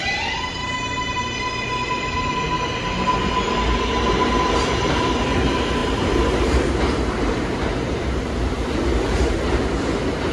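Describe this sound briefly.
Subway train pulling out.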